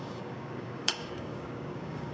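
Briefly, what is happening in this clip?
A steel part is set down on a surface grinder's magnetic chuck with sharp metallic clinks.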